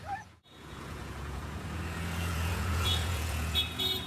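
A motor vehicle's engine running with a low rumble that builds to its loudest in the middle and then eases off.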